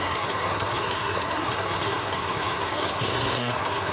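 Steady low background hum of the recording room with faint hiss, and one brief noise about three seconds in.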